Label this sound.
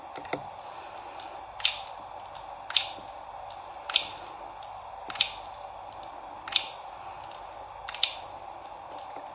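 glue gun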